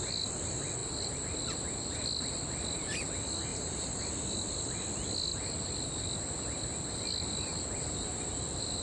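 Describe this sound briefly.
Crickets chirping in a steady night chorus.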